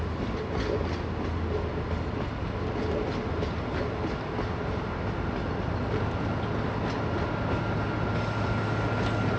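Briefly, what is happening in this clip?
Diesel train running past, its wheels clacking over the rail joints over a steady low engine hum.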